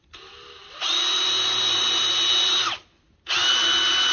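Cordless drill with a small bit boring into a metal mounting tube: a faint start, then a steady high whine at full speed from about a second in. It stops just before three seconds and starts up again about half a second later.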